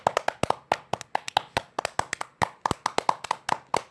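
Hands clapping: quick, uneven claps, several a second, like a small group applauding.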